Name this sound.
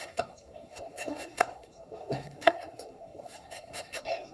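knife cutting cabbage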